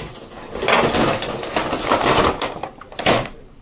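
Paper rustling and crinkling in irregular bursts as a brown paper takeout bag and paper napkins are handled, with a single sharp knock about three seconds in.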